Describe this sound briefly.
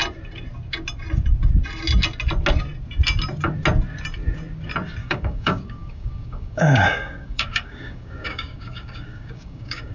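Scattered small metallic clicks and taps as a steel mounting bracket and its bolt are handled and worked into place by hand under an RV's leaf spring.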